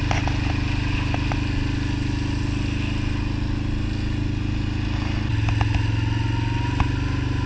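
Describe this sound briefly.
A quad bike's engine running steadily while being ridden along a dirt track.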